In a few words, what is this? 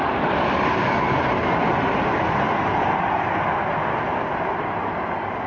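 jet engine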